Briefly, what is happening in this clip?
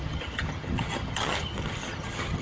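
Cardboard packaging being handled and cut open: rustling and scraping of a cardboard box on a larger box.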